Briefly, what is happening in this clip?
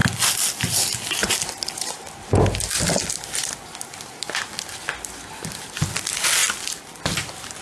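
Plastic mailer bag and plastic wrap crinkling and tearing as they are pulled off a cardboard box, in irregular bursts.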